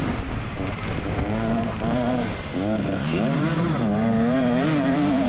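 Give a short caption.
Motocross dirt bike engine running hard under throttle.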